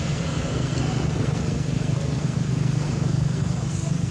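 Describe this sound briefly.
Steady low engine-like rumble, as from a running motor vehicle, under a constant outdoor background hiss.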